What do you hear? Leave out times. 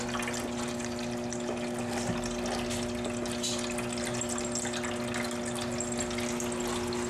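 A steady machine hum with a constant hiss throughout, broken by a few short clicks.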